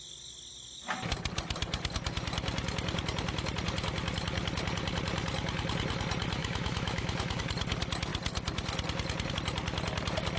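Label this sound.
small motor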